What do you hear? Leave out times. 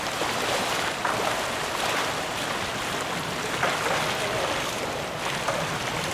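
Steady harbour ambience: an even wash of wind and water noise with no distinct event standing out.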